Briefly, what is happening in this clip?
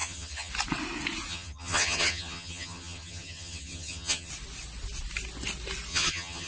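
Hands squishing and rubbing a thick masala marinade into raw chicken leg pieces: faint, scattered wet squelches and smacks.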